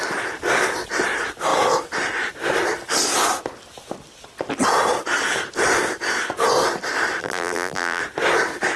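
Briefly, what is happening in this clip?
A man breathing hard and fast while doing mountain climbers.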